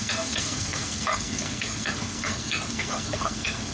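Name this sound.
frying pan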